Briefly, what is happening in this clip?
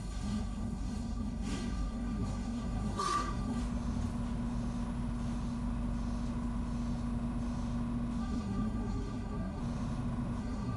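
Inside a New Routemaster (LT-class) hybrid London bus: a steady low drive drone.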